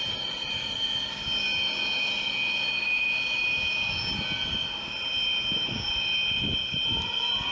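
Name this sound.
train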